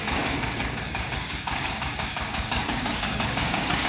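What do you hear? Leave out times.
A wheeled mini tractor's small engine running steadily with a rapid low chug as the tractor moves slowly.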